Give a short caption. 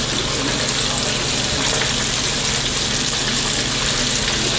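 Breaded chicken pieces deep-frying in hot oil in a large pot.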